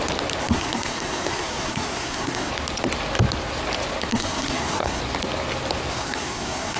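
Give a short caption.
Raindrops dripping irregularly onto nearby leaves and surfaces.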